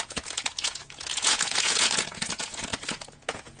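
Plastic wrapper of a Panini Chronicles basketball card pack crinkling as it is handled and torn open by hand, loudest about halfway through.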